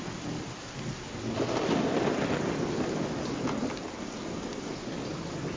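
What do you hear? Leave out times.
Heavy rain pouring down steadily, with two long rolls of thunder.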